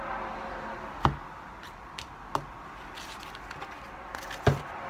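Tarot cards and a card box being handled and set down on a table: three sharp knocks, one about a second in, a small one midway, and the loudest near the end.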